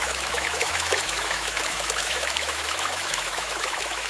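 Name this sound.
running water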